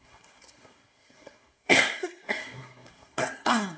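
A woman coughing: a quick series of four coughs begins about two seconds in, and the last ones are partly voiced.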